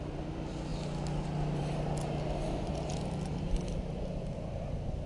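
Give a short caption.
Road traffic.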